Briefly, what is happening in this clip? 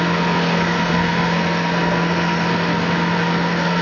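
Ducati Multistrada V2S motorcycle's V-twin engine running at a steady engine speed, its note holding one unchanging pitch throughout.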